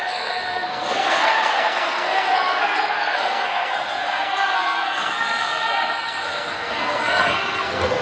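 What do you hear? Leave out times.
Live sound of an indoor basketball game: a basketball bouncing on the court amid players and spectators calling out, echoing in a large gym.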